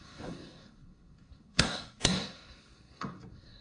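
Two sharp metallic clicks about half a second apart from a click-type torque wrench on a long extension, signalling that the subframe bolt has reached its set torque of 74 ft-lb.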